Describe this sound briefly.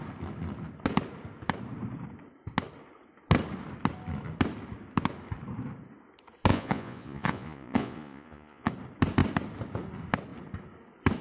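Fireworks display: aerial shells bursting in quick succession, many sharp bangs with crackle and echo between them.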